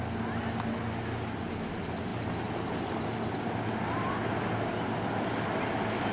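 Motorboat engine droning faintly and steadily from across the water as it tows tubes. A high, rapid trill sounds for about two seconds, starting a second in.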